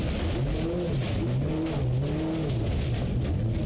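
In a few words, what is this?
rally car engine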